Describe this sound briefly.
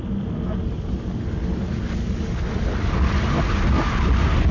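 Loud rushing, rumbling noise over a low steady hum.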